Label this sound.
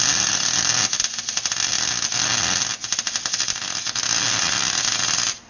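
welder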